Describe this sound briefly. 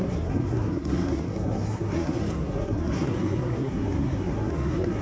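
Dirt-track racing motorcycle engines heard on board, a grid of bikes revving with pitch rising and falling.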